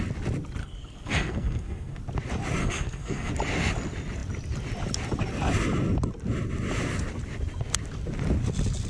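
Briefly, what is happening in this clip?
Wind buffeting the microphone over water sounds around a kayak, with a few sharp clicks and knocks.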